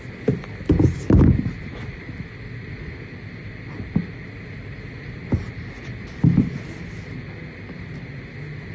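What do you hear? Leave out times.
Handling noise as a sneaker is held and turned over in the hand.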